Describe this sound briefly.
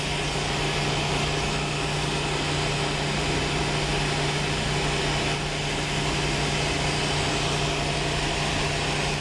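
Hand-held gas torch burning with a steady hiss as its flame heats a copper pipe fitting before soldering, over a steady low hum of running machinery.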